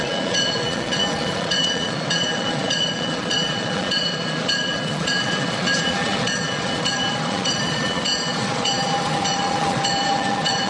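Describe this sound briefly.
Two EMD GP38-2 diesel locomotives with 16-cylinder 645 engines approaching and passing slowly, engines running.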